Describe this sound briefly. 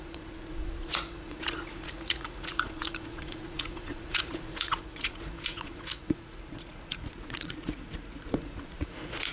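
Close-miked mouth sounds of a person eating ice cream.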